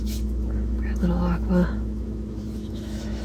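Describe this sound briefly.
Steady low background hum that swells and fades slowly.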